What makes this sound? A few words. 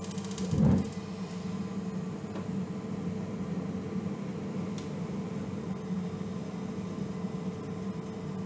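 water heater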